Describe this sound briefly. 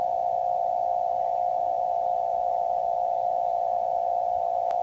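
Amateur radio receiver audio on the 20-metre band in CW mode: a steady band of hiss squeezed through the narrow CW filter.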